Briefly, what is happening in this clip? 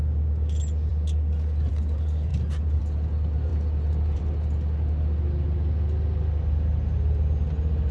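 Steady low drone of a vehicle's engine and tyre noise while driving, heard from inside the vehicle.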